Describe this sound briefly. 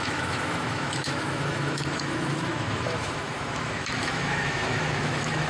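Scattered sharp metal clicks and taps as hand tools work on the pump assembly of a hydraulic floor jack, about six in all.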